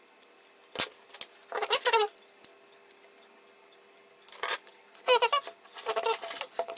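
Clicks and light knocks from a small circuit board and its wires being handled on a rubber work mat, with several short, high, wavering squeaks.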